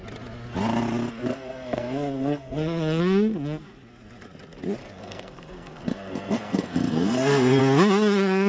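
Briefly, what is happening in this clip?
Two-stroke dirt bike engine revving in repeated bursts, its pitch wavering up and down.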